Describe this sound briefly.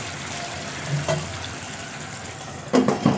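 Raw mango pieces simmering in water in a pan, a faint steady bubbling hiss.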